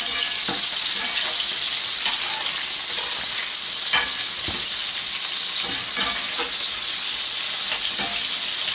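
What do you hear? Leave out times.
Prawns and garlic sizzling in olive oil in a cast-iron frying pan, a steady hiss, with scattered clinks of a metal fork against the pan as the prawns are turned and lifted out.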